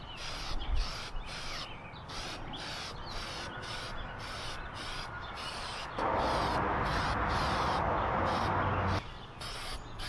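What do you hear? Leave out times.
Aerosol spray can of gray primer being shaken.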